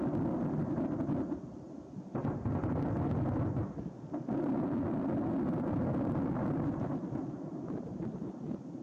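A starmine barrage of Japanese aerial fireworks shells bursting in quick succession: a continuous rolling rumble of booms with crackling on top, easing briefly about two seconds in and again about four seconds in.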